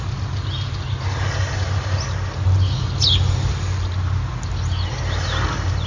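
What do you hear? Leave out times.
Birds chirping outdoors: a few short, high chirps that drop in pitch, over a steady low rumble.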